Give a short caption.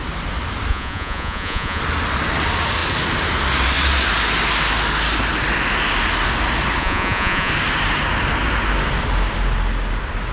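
Street traffic passing on a rain-wet road: tyre hiss swelling and fading as vehicles go by, over a low engine rumble.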